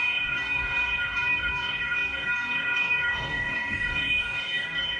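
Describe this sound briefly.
Railroad grade-crossing warning bell ringing with a fast, even repeat while the crossing gates are down, warning of an approaching train.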